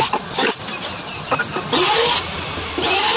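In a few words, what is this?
cordless drill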